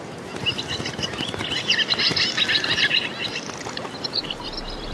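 Birds chirping and twittering: a quick run of short high chirps that builds to a dense chatter in the middle and thins out near the end.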